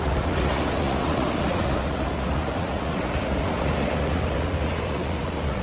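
Sea waves breaking against a rocky shore: a steady rush of surf, with wind buffeting the microphone.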